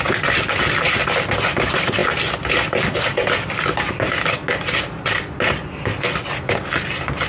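Wooden spoon beating butter and sugar dough in a mixing bowl, a quick, irregular run of scrapes and knocks against the bowl as it is creamed until fluffy.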